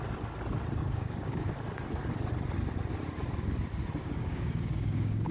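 Motorcycle engine running over a low, uneven rumble. The engine gets louder near the end.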